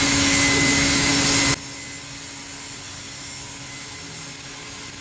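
Loud steady hiss with a faint hum, cutting off abruptly a little under two seconds in. After it comes a quieter steady hiss of a stick-welding arc burning a 7018 electrode on steel pipe.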